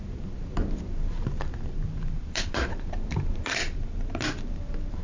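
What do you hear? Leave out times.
Hands handling a Fairphone 5 smartphone and its cardboard box: a string of sharp clicks and taps, with a few short rustling scrapes.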